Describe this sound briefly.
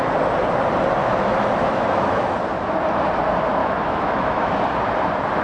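Steady roar of motorway traffic: tyres and engines of passing lorries and cars blending into one continuous sound.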